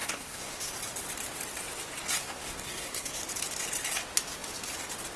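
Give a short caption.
Scissors faintly snipping through thin white card, cutting out a circle in a scattered series of short, irregular snips.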